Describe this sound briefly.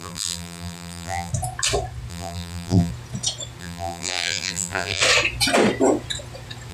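Mouth sounds of someone eating chicken afritada and rice by hand: faint, scattered wet clicks and smacks of chewing, with short gaps between them.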